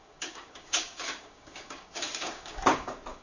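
Irregular clicks and light knocks of small hard objects being handled on a repair bench, the loudest near the end.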